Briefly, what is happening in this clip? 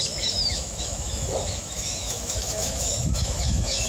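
Small birds chirping in quick runs of short high notes.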